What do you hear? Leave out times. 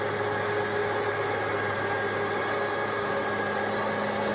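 New Holland T7 210 tractor's six-cylinder diesel engine running under load, pulling a rotary harrow across the field.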